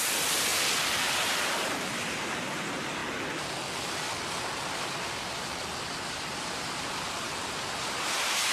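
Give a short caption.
F/A-18 Super Hornet jet engines running at full power on a carrier's steam catapult: a loud, steady rush of noise.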